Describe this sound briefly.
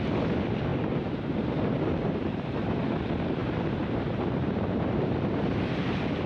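Steady wind buffeting the microphone over the wash of surf on the beach.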